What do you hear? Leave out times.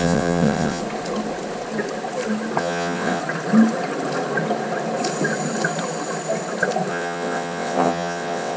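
A scuba diver's breathing heard underwater.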